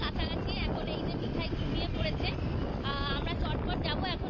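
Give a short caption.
A woman talking over a steady, heavy wind rumble on the microphone from riding on a moving motorcycle.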